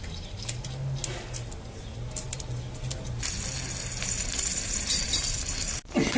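Fresh coriander being picked apart by hand, with faint leafy rustling and small clicks of stems snapping. A low steady hum runs underneath, and a short falling sound stands out near the end.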